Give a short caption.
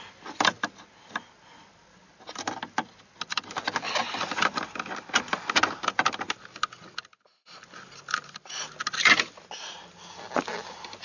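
Hands and tools working on plastic trim and ducting under a car's dashboard: irregular clicking, rattling and scraping.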